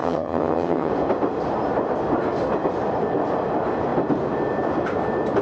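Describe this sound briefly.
JR KiHa 100 diesel railcar running along the line, heard from on board: a steady rumble of wheels on rail and engine, with the click of rail joints. A faint high-pitched squeal comes and goes.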